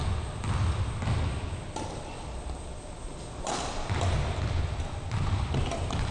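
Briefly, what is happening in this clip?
Badminton rally.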